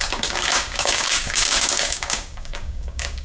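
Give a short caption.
Crinkling and rustling from something being handled up close.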